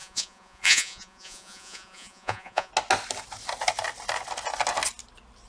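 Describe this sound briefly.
Scattered small metallic clicks and clinks of a screwdriver and tweezers on a laptop's bare metal keyboard frame, as screws are taken out and a ribbon-cable connector is opened, with some soft rubbing in between.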